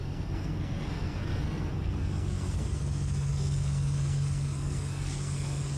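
Self-serve car wash spray wand hissing steadily as it sprays water onto the Jeep's body, a first soak to soften caked road salt before the pressure is turned up. A steady low hum joins about three seconds in.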